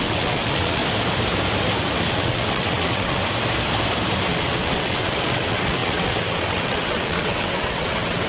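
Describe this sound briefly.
Nanayo Falls waterfall rushing: steady white-noise roar of falling water.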